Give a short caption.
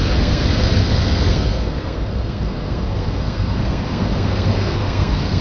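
Steady city street noise: a low rumble of traffic and wind on the microphone, with no distinct events.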